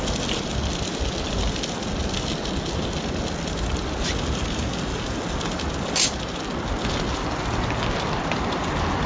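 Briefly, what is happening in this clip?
Steady rain falling on a tarp shelter and the wet woodland around it, with a few sharper drip taps.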